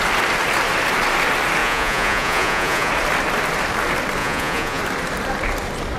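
Theatre audience applauding: dense, steady clapping from a large crowd, easing off slightly near the end.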